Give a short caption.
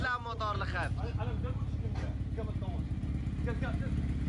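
Motorcycle engine running steadily, a low drone under people talking.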